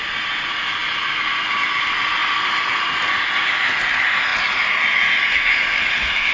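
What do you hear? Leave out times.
Model freight train running on its track: a steady rolling rattle of the small wagons' wheels on the rails.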